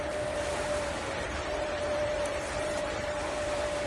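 HLWLW-600 rotary drum sieve running with water flowing through the wet screened material: a steady machine noise with one constant hum-like tone held throughout.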